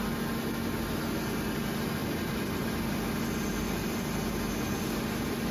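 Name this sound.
machining center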